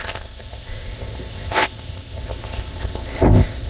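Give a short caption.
Light rustling and a few soft clicks.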